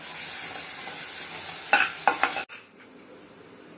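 Onions, tomatoes and spices sizzling as they fry in an aluminium kadai, stirred with a perforated metal spoon that scrapes and clicks against the pan a few times. The sizzling cuts off abruptly about two-thirds of the way through, leaving quiet room sound.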